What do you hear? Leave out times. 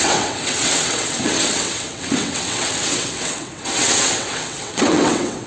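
Plastic courier mailer crinkling and rustling as it is torn open and a cardboard shoebox is pulled out.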